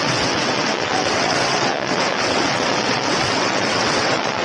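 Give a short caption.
Floodwater rushing down a street in heavy rain: a steady, unbroken rush of water.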